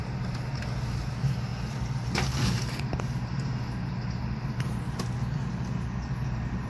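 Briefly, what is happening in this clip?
Steady low electrical hum from running aquarium equipment.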